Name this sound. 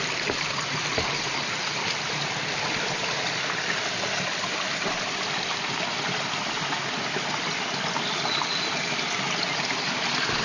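stream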